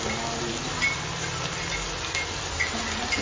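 Onions and spices frying in hot ghee in an aluminium karahi: a steady sizzle with small crackles and pops.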